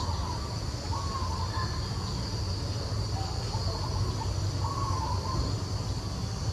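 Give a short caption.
Steady high-pitched drone of insects in the forest.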